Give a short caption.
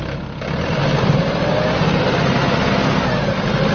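Mahindra 595 tractor's diesel engine revving up and down in repeated surges under heavy load while the tractor works through deep paddy-field mud.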